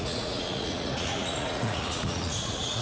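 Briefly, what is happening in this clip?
A basketball bouncing on the hardwood court of a large gym, over players' and spectators' voices in the hall.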